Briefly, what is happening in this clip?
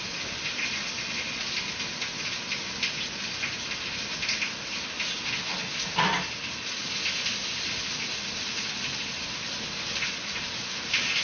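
Chicken frying in a pan on the stove.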